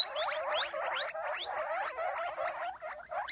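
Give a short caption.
Guinea pigs wheeking: loud, rapid, repeated high squeals over a dense squeaky chatter.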